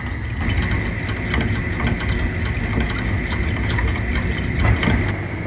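Silicone whisk stirring a runny chocolate mixture in a granite-coated pot: soft sloshing with many quick small ticks of the whisk against the pot.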